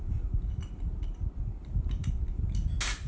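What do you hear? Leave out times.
Small metallic clicks and scrapes of a brass tap valve being screwed back into a chrome sink tap body by hand.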